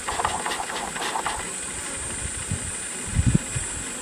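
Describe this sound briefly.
Steady high-pitched insect drone, with irregular low rumbles and bumps.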